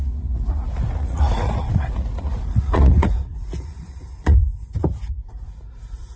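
Someone getting into a car's driver seat with rustling and shuffling, then the car door shutting with a thunk about two and a half seconds in. A lighter thump and a click follow as the sun visor is pulled down.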